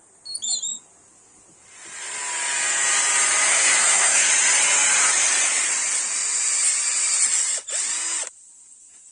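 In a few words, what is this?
blowtorch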